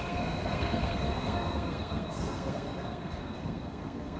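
A diesel-hauled passenger train runs into the station alongside the platform: the locomotive and then the coaches roll past with a steady low rumble and a thin, steady high wheel squeal. There is a brief hiss about two seconds in.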